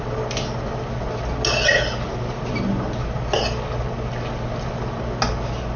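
Metal spatula scraping and clinking against a frying pan as bitter gourd and egg are stir-fried: a few separate strokes, the loudest a pair about two seconds in, over a low steady hum.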